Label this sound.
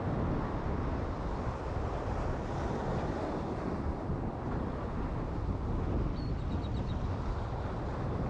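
wind and surf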